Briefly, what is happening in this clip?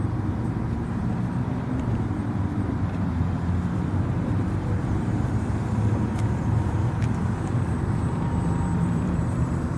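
Radio-controlled model airplane flying overhead.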